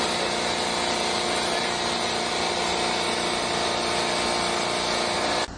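Engine-driven hydraulic pump for rerailing jacks running steadily, a dense even mechanical hum that cuts off sharply near the end.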